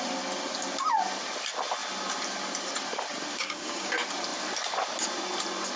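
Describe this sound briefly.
Knives and forks clicking and scraping on plates as grilled chicken is cut, irregular sharp clinks throughout.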